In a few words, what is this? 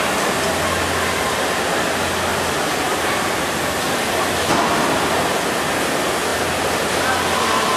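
hall ambience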